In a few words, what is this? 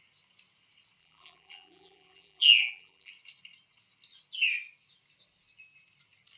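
parakeet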